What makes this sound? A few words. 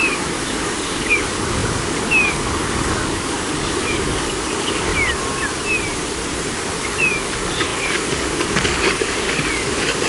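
animal calls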